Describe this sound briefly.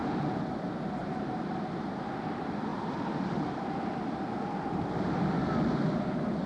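Heavy storm surf breaking against rocks: a steady rushing roar that swells and eases, with a faint wavering tone above it.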